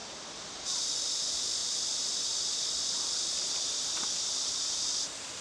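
A steady, high-pitched insect chorus over a low background hiss; the chorus comes in suddenly about half a second in and stops suddenly near the end.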